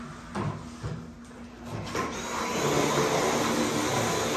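A steady whirring machine noise starts about two seconds in and keeps going, with a few sharp knife taps on a cutting board just before it.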